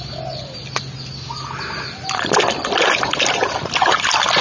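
Water sloshing and splashing in a basin of sudsy water as a muddy toy truck is dunked and swished around to wash it, starting about halfway through in a run of irregular splashes.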